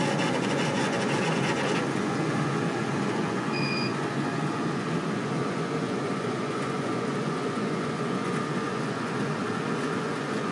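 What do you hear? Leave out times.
Epilog laser engraver raster-engraving wood, sped up: a steady mechanical whir with a rapid, even ticking as the head sweeps back and forth.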